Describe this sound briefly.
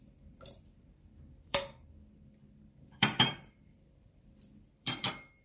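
Kitchenware clinking and knocking against a stainless steel pot as green olives are tipped in from a ceramic bowl. There are several separate sharp knocks.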